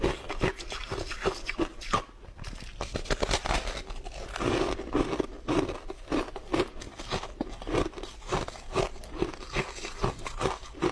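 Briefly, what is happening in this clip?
Close-up crunching and chewing of a chunk of refrozen ice: a dense, continuous run of sharp cracks as the ice breaks and grinds between the teeth.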